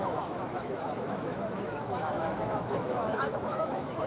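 Indistinct voices of people talking in the background, with no clear words, at a steady level.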